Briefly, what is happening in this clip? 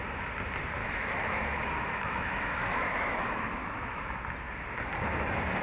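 City road traffic: a steady noise of cars, buses and motorcycles with a low rumble that swells a few times.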